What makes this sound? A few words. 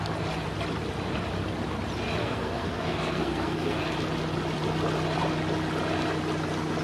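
boat engine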